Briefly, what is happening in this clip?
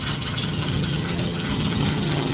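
Machine-shop machinery running.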